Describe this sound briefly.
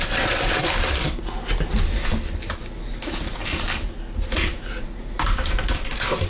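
Cardboard trading-card box being handled and emptied by hand: rustling and scraping of card, with a few sharp clicks.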